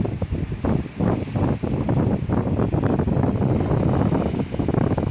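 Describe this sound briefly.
Heavy ocean swell breaking and surf washing up the beach, with strong wind buffeting the microphone.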